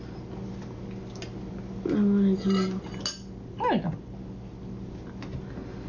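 Table knives and forks clinking and scraping on plates as cream cheese is spread on croissants, over a steady faint hum. About two seconds in there is a short hummed vocal sound, and a second later a quick voice sliding down in pitch.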